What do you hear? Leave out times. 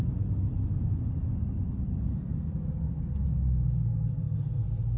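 Car engine and road rumble heard from inside the cabin while driving slowly, the engine note rising and falling.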